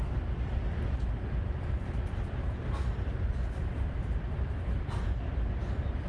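Steady low rumble and rush of a Chinese high-speed bullet train, heard from inside the passenger cabin while cruising at close to 300 km/h. There are a couple of faint ticks partway through.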